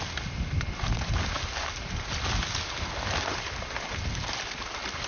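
Brush rustling and twigs cracking as a person crawls out through briar-covered tree fall, over a low uneven rumble of camera handling.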